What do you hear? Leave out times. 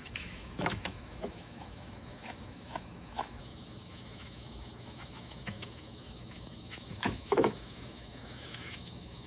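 Insects chirring steadily in a high, even buzz.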